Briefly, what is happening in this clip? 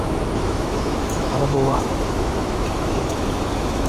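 A man's brief wordless hums, three short low ones.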